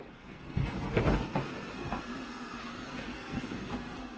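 A thump as a person climbs onto an air mattress, then a steady rushing hum as the air mattress deflates under him.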